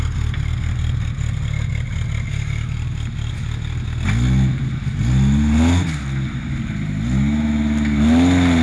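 Suzuki Samurai 4x4's engine running low and steady, then revving up and down in surges from about three and a half seconds in, and held at high revs near the end as it climbs out of a muddy rut.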